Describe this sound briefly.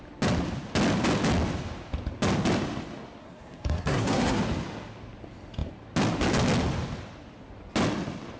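Fireworks display.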